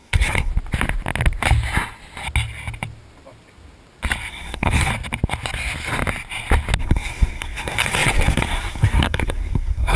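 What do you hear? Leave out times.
Handling noise from a GoPro Hero 3+ being adjusted by hand: fingers rubbing, tapping and clicking on the camera and its mount, with an irregular low rumble.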